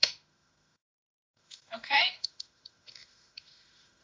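Computer mouse clicks over a video-call microphone: one sharp click just after the start, then several lighter clicks in the last two seconds around a short spoken "OK".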